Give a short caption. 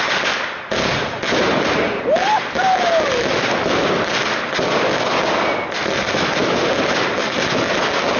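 Consumer fireworks cake firing: a dense run of bangs and crackling bursts over a steady hiss of shots leaving the tubes.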